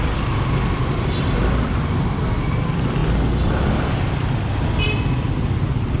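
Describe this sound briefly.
Motorcycle riding through town traffic.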